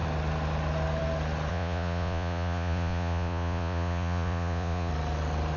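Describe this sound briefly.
Diesel engines of a Swaraj 735 and an HMT tractor running flat out under heavy load, chained back to back in a tug-of-war and pulling against each other. A loud, steady low drone that holds without a break.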